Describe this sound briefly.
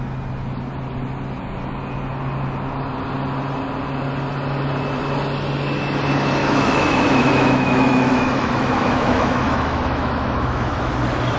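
A passing vehicle.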